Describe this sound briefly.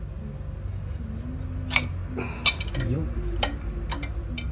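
Several sharp metallic clinks of hand tools and engine parts knocking together during a motorcycle top-end teardown.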